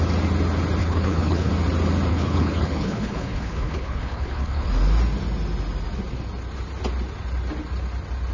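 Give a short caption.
Heavy diesel engine of a Komatsu bulldozer at work.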